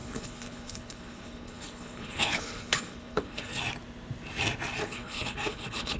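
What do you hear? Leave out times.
Gloved hands working a small scrap of cloth on a workbench: intermittent rubbing and rustling.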